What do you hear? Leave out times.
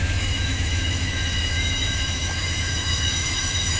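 Amtrak GE P42DC diesel locomotive passing close by with its engine running low and heavy.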